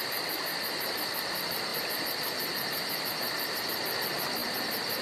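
Insects chirping in a fast, even pulse over a steady hiss and a steady high buzz, a nature-ambience bed that begins to fade out near the end.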